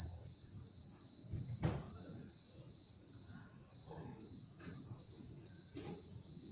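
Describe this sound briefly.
An insect chirping.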